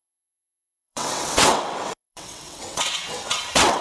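Pistol shots fired at a steel-framed pop-up target. There is a single shot after about a second of silence, then lighter knocks and two more shots in quick succession near the end.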